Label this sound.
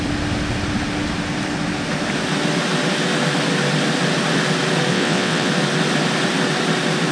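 river water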